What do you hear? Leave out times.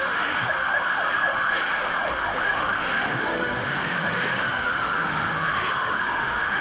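Several police sirens sounding together: one holds a high, rapidly pulsing tone while another wails, gliding slowly down and up again several times.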